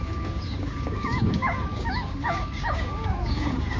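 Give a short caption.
Several puppies whimpering and squeaking while they eat: many short, high calls that rise and fall, often overlapping.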